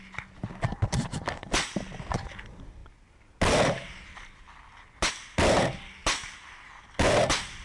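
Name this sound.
rifle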